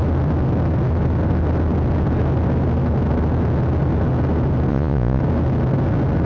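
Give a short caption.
Jet airliner cabin noise during climb-out: a steady, loud engine drone with rushing air, heard from a window seat over the wing, with a deep, even hum underneath.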